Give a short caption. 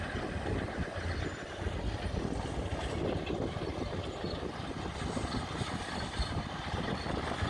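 Caterpillar D6D crawler dozer's six-cylinder diesel engine running steadily under load as it pulls a scraper box through topsoil, with the steel tracks clanking.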